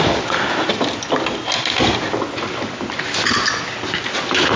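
Utility knife trimming excess screen mesh along a screen door frame, the blade clicking as it breaks through the mesh fibers, with rustling as the cut strip of mesh is pulled away.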